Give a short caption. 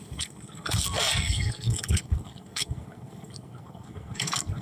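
Water sloshing and splashing.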